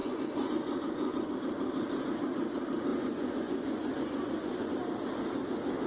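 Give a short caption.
Model trains running close by on a layout, a steady rumble and clatter of metal wheels on track.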